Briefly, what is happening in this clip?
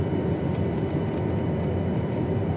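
Cabin noise of a Boeing 737-900 taxiing, its CFM56-7B turbofans at low thrust.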